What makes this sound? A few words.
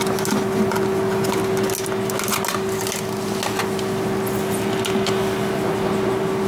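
handling noise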